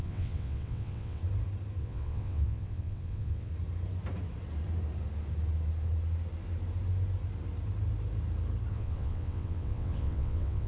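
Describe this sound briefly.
City bus engine rumbling low and steady while the bus drives through traffic, heard from inside the bus.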